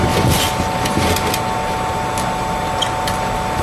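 Small clicks and taps of tools and small parts being handled while the front camera is fitted into an iPhone 5S screen assembly. There is a sharp click at the start, then a few fainter scattered ticks, over a steady faint tone.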